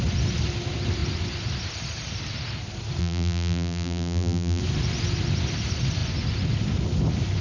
Strzeszyn, Poznan outskirts - propeller
a small propeller attached to a tool shed, swooshing in the spring wind.